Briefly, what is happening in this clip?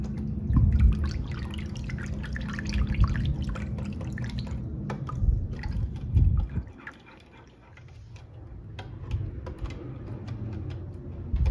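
Silicone whisk stirring a milk mixture in a pot: irregular liquid sloshing and splashing.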